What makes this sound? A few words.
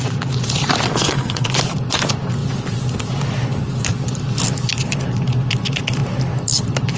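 plastic wrap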